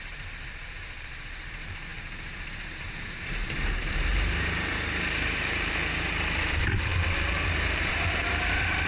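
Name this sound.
go-kart engine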